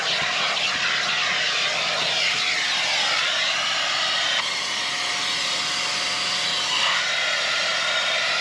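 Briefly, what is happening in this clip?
Vacuum cleaner sucking at car floor carpet through a ribbed hose: a steady rushing noise with a thin whistle that comes and goes as the nozzle moves.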